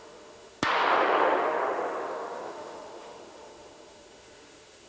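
Gunshots during a deer hunt: the echo of one shot is fading out, then about a second and a half in a second, louder shot cracks and rolls away in a long echo through the woods over several seconds.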